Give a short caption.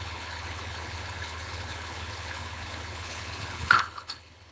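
Onion-tomato masala with spices frying in hot ghee in a pan, a steady sizzle.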